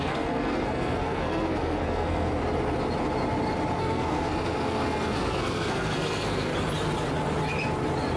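Diesel-electric CC202 locomotives running steadily at the head of a tank-wagon train: a loud, even engine drone with a held hum and a steady higher tone.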